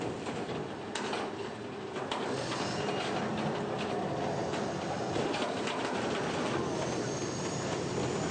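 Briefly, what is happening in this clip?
Aluminum walking floor of a trailer running: the slats slide and clack in a steady, continuous clatter of knocks, with a wavering hum underneath.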